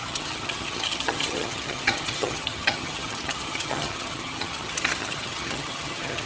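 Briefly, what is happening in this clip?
Chicken, carrots, onion and garlic sizzling as they sauté in a non-stick frying pan, stirred with a wooden spatula that scrapes and lightly taps the pan now and then.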